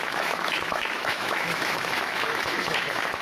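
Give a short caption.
Audience applauding: many hands clapping at once in a steady, dense patter.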